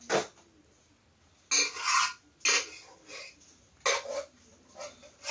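Dry cat food rattling into a bowl and bowls clattering in several separate short bursts. The longest rattle comes about one and a half seconds in and lasts about half a second.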